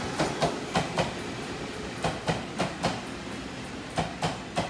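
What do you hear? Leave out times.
Taiwan Railways E1000 push-pull Tze-Chiang trainset rolling in along the platform as it enters the station: wheels clicking over the rail joints, mostly in pairs, over a steady rumble, with wheel squeal now and then.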